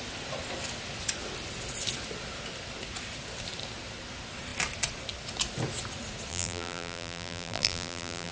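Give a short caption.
Pocket knife blade cutting into Eastern white pine in short, separate strokes: faint, irregularly spaced slicing clicks, about a dozen in all.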